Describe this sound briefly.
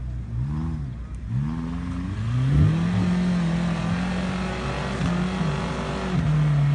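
Off-road 4x4 engines revving hard, over and over, the pitch rising and falling as the wheels spin through mud and water.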